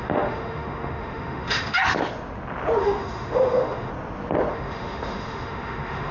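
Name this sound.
fireworks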